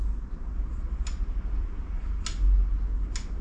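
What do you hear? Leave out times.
A steady low hum.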